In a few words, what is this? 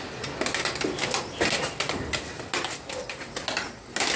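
tapping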